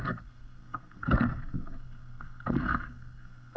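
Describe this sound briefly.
Small sea waves lapping and slapping against a kayak's hull.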